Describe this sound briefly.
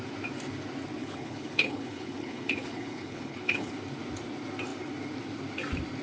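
Wooden spatula stirring pork ribs and vegetables in thick sauce in a wok, giving irregular clicks and knocks against the pan and wet squishing, over a steady low hum.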